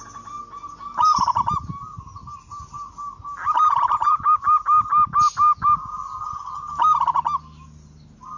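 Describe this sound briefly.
Zebra dove (perkutut) singing.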